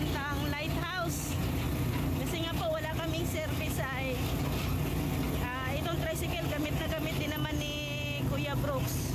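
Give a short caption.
Motorcycle engine of a sidecar tricycle running steadily while under way, with road and wind noise, heard from inside the sidecar.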